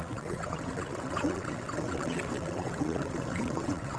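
Steady rush of flowing water, with small scattered trickles and splashes.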